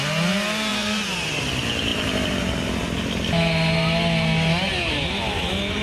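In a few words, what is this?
chainsaw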